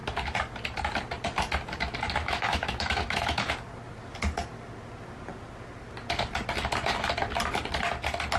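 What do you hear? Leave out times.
Fingers typing on a retro-style keyboard with round keycaps: runs of rapid key clicks broken by short pauses.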